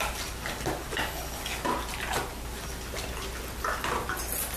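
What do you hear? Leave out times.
A Cockapoo eating dry kibble from a stainless steel bowl: irregular crunching and small clinks of kibble against the metal bowl.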